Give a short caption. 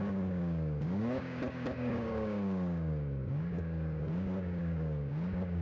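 BMW E30 M20B27 2.7-litre straight-six 'eta' engine heard at the tailpipes of its Supersport exhaust with twin 76 mm tips.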